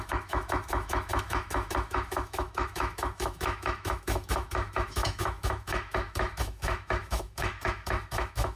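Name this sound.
knife chopping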